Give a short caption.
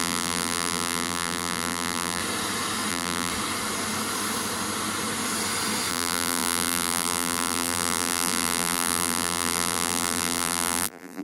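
Bosch electric paint sprayer running steadily, its air turbine blowing with a hiss of spray.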